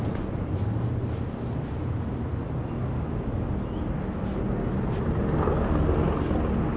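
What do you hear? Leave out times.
Steady low rumble of city traffic and trains.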